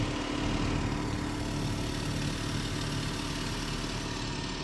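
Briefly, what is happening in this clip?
A few sharp clicks and knocks.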